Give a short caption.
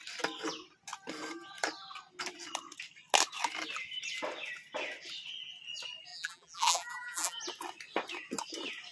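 Chickens clucking in short bouts, with the clicks and crunches of someone eating by hand, tearing flatbread and chewing.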